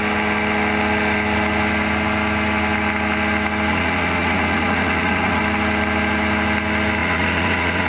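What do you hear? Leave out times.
Gyrocopter engine and propeller running steadily in flight.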